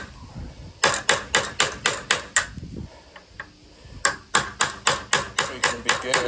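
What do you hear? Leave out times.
Hammer striking a steel rod used as a drift, driving the old wooden handle out of an axe head's eye.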